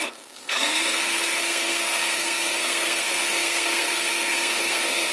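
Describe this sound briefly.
Tamiya RS540 Sport Tuned brushed electric motor running with no load through the RC car's ESC and drivetrain: a steady high whine that rises and dips a little in speed.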